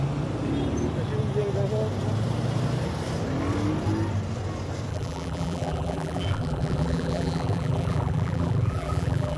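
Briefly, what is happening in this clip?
Street noise on a phone recording: a steady low rumble of cars and engines, with indistinct voices calling in the background.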